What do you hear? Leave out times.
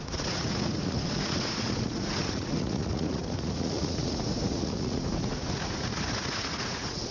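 Wind rushing over the microphone of an open flexwing microlight trike in flight, loud and uneven in gusts.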